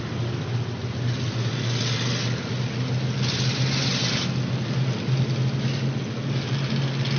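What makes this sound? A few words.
race car engine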